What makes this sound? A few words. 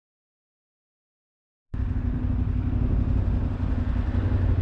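motorcycle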